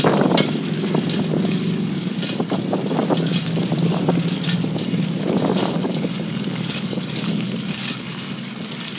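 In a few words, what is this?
engine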